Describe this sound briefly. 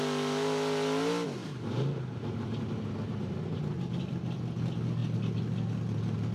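Small-block Chevy V8 in a 4x4 pickup pulling a weighted sled at full throttle.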